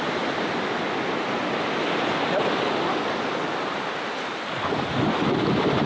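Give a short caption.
Ocean surf on a beach.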